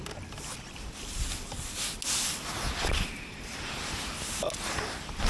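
About four separate knocks and dull thumps from handling and movement aboard a small fibreglass boat as an angler swings a baitcasting rod. The loudest thumps come about two and a half seconds in and again near the end.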